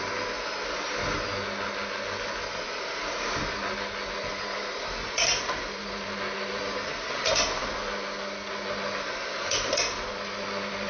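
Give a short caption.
Handheld electric mixer running with a steady motor hum, its beaters whisking egg mixture in a stainless steel bowl.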